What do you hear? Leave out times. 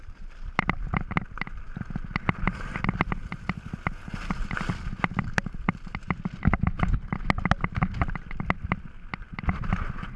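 Mountain bike riding over rocky, loose-stone singletrack: a dense, irregular rattle of clicks and knocks from the tyres on stones and the bike shaking, over a steady low rumble.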